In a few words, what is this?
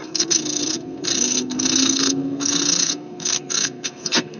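sandpaper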